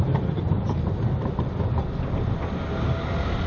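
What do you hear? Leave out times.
Siemens Combino trams passing at close range.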